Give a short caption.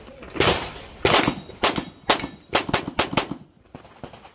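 Pistol shots fired in quick strings on an IPSC stage: about a dozen sharp cracks in groups of two to four, with short pauses between groups as the shooter moves between target arrays.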